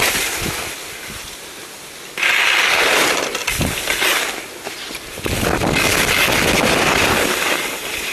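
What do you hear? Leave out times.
Skis scraping and hissing across snow while turning through moguls, a swell of scraping with each turn, about a dozen in all, mixed with wind noise on the microphone.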